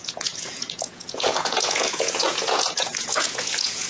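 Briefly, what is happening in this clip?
Kittens and their mother cat eating wet cat food from a plate: a continual patter of small wet smacking and chewing clicks.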